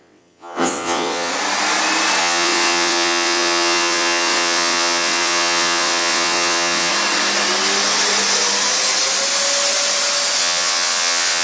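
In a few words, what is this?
vacuum cleaner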